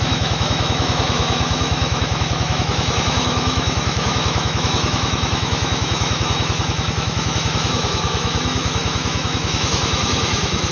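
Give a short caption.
Engine of a walk-behind brush-cutting mower running steadily as it is pushed through undergrowth.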